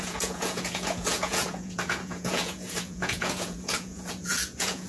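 Plastic snack bag crinkling as hands reach into it, and crunchy cheese-ring snacks being chewed: a run of small, irregular clicks and rustles.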